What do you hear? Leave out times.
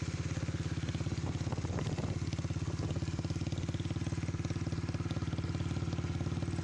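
Motorcycle engine running at a steady idle, its exhaust pulsing evenly and rapidly.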